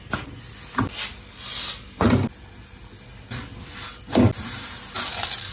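Flatbread frying on a hot iron tawa: a faint sizzle that grows louder near the end, with two sharp knocks of a metal spatula against the pan.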